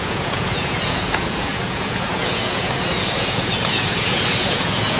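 Outdoor ambience: a steady low rumble with several short, high chirps that slide down in pitch and a few sharp clicks.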